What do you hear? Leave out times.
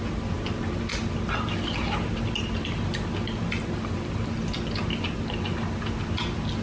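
Eating ripe kiwi fruit by hand: scattered wet mouth clicks and chewing, with small sticky sounds of the fuzzy skin being pulled off with the fingers. Underneath runs a steady low hum.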